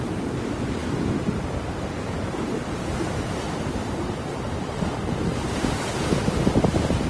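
Ocean surf breaking against a rocky shore. A wave crashes and sprays about five and a half seconds in, and wind buffets the microphone.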